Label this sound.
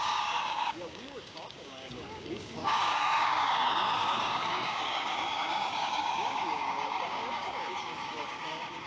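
model train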